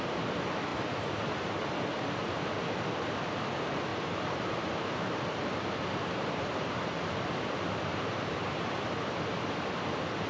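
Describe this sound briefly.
Steady, even rushing of water, with no break or change.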